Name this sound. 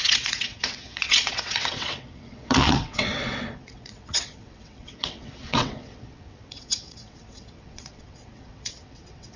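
plastic bag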